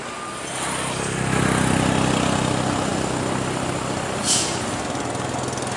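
A heavy truck's engine running steadily as the truck approaches, with a short sharp hiss of air about four seconds in.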